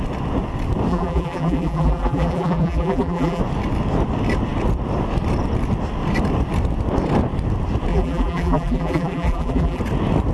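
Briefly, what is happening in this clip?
Wind buffeting a chest-mounted action camera's microphone while riding a bicycle on a paved road.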